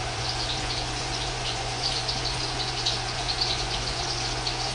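Gyoza deep-frying in oil in a wok on low heat: a steady bubbling sizzle with many small crackles, over a steady low hum.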